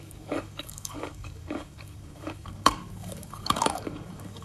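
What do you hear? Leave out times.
Wet sawn chalk being bitten and chewed close to the microphone: a run of irregular sharp crunches and wet chewing.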